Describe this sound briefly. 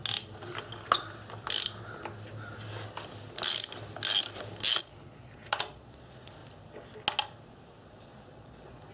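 Hand socket ratchet clicking in short bursts as the coil-pack hold-down bolts on a Honda four-cylinder engine are loosened.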